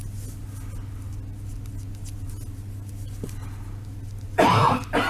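Fine-tip ink pen scratching faintly on a small card-stock sketch card during drawing, over a steady low hum. A short, louder vocal sound comes near the end.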